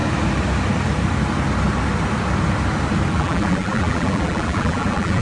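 Steady roar of a fighter jet in high-altitude cruise, heard from inside the cockpit: an even rush of engine and airflow noise, heaviest in the low end, with no change in pitch or level.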